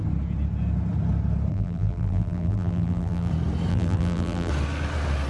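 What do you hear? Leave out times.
Peugeot 206 GTi race car's four-cylinder engine idling steadily.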